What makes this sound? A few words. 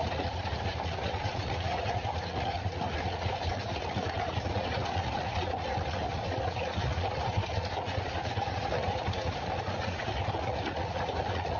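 engine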